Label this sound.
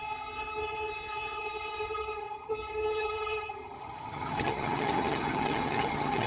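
train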